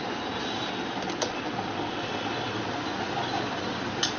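Steady background hum and hiss, with two sharp clicks: one about one and a half seconds in and one near the end.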